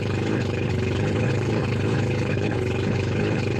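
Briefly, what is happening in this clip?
1989 Mercury 100 two-stroke outboard engine running steadily at a fast idle of roughly 1200–1400 RPM, out of the water on its trailer and cooled by a garden hose.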